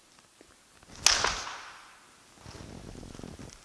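A single sharp clack of wooden practice swords (bokken) striking each other about a second in, with a short echo after it. Near the end comes a spell of shuffling footsteps on a wooden floor.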